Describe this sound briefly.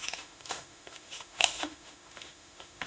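Scattered clicks, taps and rustles of make-up cases and a brush being handled and set down on a table.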